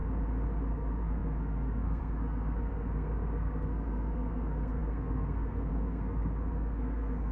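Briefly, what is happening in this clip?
Steady cabin drone of an Airbus A321neo at cruise: engine and airflow noise heard inside the cabin, with a few faint ticks.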